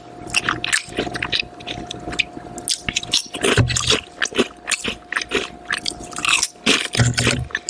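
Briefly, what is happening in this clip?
Close-miked crunching and chewing of ridged potato chips.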